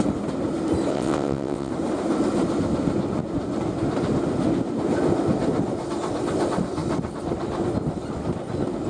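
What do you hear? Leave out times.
Heritage passenger coaches running at speed behind a steam locomotive, heard at an open carriage window: a steady rolling drone of wheels on rail, with rushing air and the clickety-clack of wheels over rail joints.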